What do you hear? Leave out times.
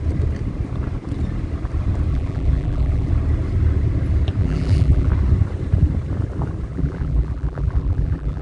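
A vehicle driving along a forest track: a steady low engine and road rumble, with wind buffeting the microphone.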